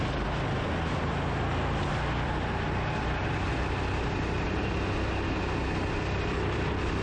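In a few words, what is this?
go-kart engine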